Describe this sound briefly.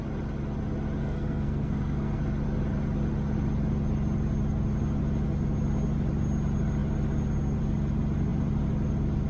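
Kenworth W900 semi truck's diesel engine running steadily at highway speed.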